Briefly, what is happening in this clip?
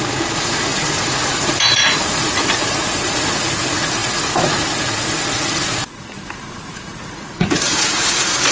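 Mushroom sauté sizzling steadily in a pan while grated tomato and spices are stirred in with a wooden spoon, with scattered sharp clicks and knocks of utensils against the pan.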